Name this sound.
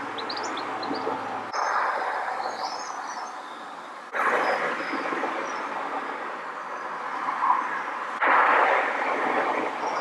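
room noise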